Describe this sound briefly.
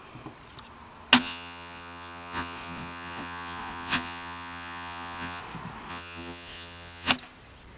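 Stunt scooter riding on a concrete skatepark.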